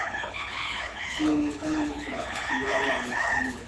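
Gamecocks crowing.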